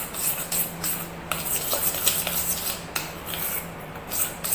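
Metal spoon stirring a thick milk paste in a small stainless-steel cup, scraping and clinking against the sides and bottom in quick, irregular strokes.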